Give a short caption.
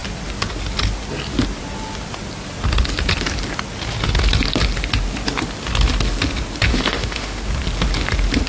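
A utility knife blade cutting and shaving a bar of soap.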